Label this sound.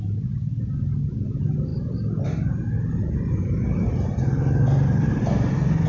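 rumble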